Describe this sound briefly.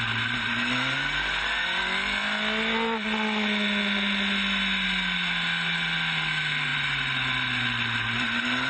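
Sport motorcycle engine heard from the bike itself on a track lap: its pitch slides down as it slows into corners and climbs again under acceleration, several times.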